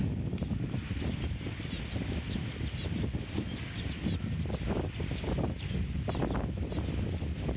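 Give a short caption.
Wind buffeting a phone's microphone: a steady, loud low rumble, with scattered short clicks throughout.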